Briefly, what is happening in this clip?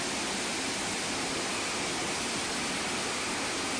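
Sandpaper grinding and polishing machines running on copper rods: a loud, steady, even hiss with no rhythm or change in pitch.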